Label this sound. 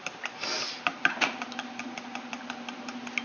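egg beating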